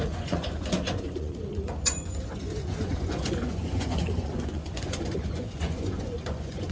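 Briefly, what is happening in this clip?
Domestic pigeons cooing in a loft, with scattered clicks and knocks as the wire-mesh loft door is opened and someone moves inside.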